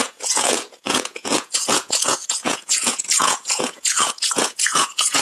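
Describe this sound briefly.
Close-up crunching and chewing of hard ice: rapid cracks of ice breaking between the teeth, almost without let-up.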